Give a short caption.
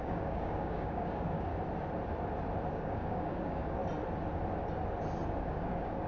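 Spray booth air handling running with a steady, loud rumble.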